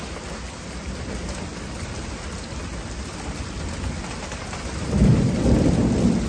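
Steady rain falling on pavement, with a low rumble of thunder breaking in about four and a half seconds in and rolling for about a second and a half, the loudest sound here.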